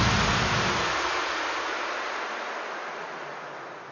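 Hardstyle track's closing noise wash: an even hiss that fades out steadily, its bass dropping away about a second in.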